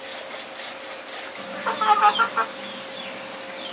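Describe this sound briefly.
Chickens clucking.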